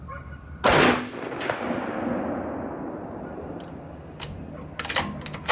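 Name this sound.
rifle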